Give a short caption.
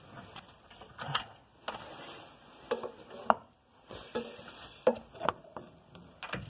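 Irregular clicks, knocks and scraping of metal as the underbody cover plates under a car are worked loose by hand.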